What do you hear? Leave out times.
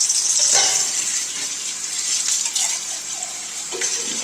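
Kitchen tap running, the stream splashing onto a tin can and into a stainless-steel colander in the sink.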